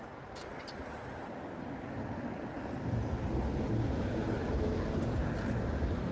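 Wind buffeting the microphone of a moving bicycle, mixed with the noise of cars on the road; the rush grows louder about three seconds in.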